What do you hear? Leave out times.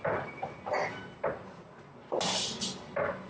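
A small dog scrambling up onto a kitchen chair against a counter: a series of sudden knocks, scrapes and rattles from the chair and the dog's claws.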